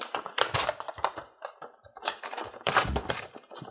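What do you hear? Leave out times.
A folded glossy paper leaflet being unfolded and handled: crackling, rustling paper in irregular bursts.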